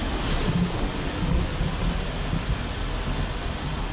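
Steady rushing noise inside an airport jet bridge as a person walks through it, with irregular low thumps and rumbles from the steps and the moving camera.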